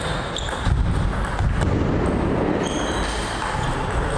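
Table tennis ball struck and bouncing a few times in quick clicks near the start, then footsteps on a wooden floor with short high squeaks.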